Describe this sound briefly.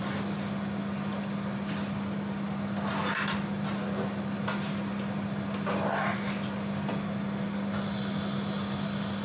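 Metal cookware clattering on a gas hob.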